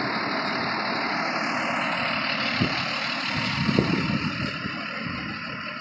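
A vehicle engine idling steadily, with a single knock about two and a half seconds in and a short swell of low rumble a second later.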